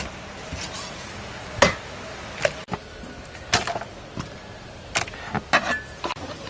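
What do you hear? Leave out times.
Cleaver chopping raw duck on a thick wooden chopping block.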